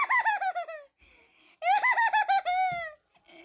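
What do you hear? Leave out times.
Small dog barking.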